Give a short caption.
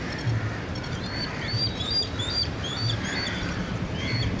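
Gulls calling with many short, repeated cries over a steady low rumble of surf.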